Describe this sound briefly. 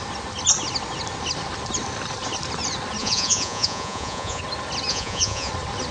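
Outdoor wildlife ambience: many short, high chirps over a few steady hums.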